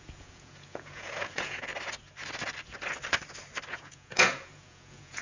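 Scissors snipping through a sheet of printer paper, with the paper rustling and crackling as it is handled. A louder brief knock or rustle comes a little over four seconds in, and a few light clicks near the end as things are handled on the table.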